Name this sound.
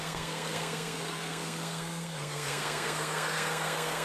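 car engine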